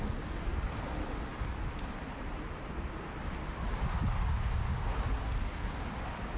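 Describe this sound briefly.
Wind buffeting the microphone of a camera on a moving bicycle, with a steady rumble from the tyres on asphalt.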